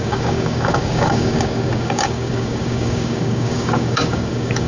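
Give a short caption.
Irregular clicks and taps of a Phillips screwdriver and fingers working the strain-relief screws out of a turntable's base.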